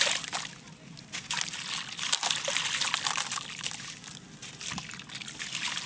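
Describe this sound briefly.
A wet, gritty black concrete block crumbling apart in hands over a basin of water, with lumps and grit splashing and trickling into it. Continuous sloshing and crunching with many small sharp clicks.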